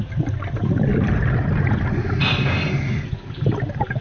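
Underwater sound of a diver's breathing picked up by the dive camera: a low, steady bubbling rumble of exhaled air, with a short hiss about two and a half seconds in.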